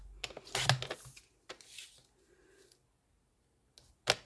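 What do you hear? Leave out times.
Stampin' Up paper trimmer cutting patterned designer paper: the sliding blade scrapes through the sheet in strokes, with paper shuffled and slid between cuts.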